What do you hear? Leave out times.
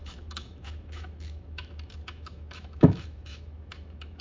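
Hand ratchet clicking in quick runs as it turns a fastener on the engine, with a few louder knocks of metal.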